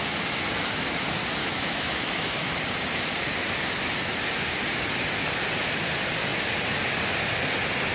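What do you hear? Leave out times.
Heavy rain pouring down steadily, with water streaming off the roof eaves.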